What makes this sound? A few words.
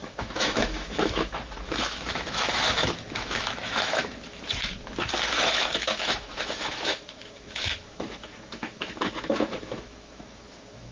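card packs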